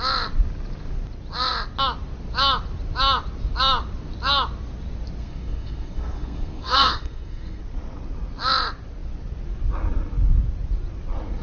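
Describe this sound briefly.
A large black corvid cawing loudly: a run of about six harsh caws in quick succession.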